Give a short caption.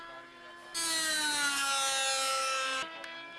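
Ducted-fan engine of a radio-controlled model jet running at high power: a steady, piercing whine with many overtones.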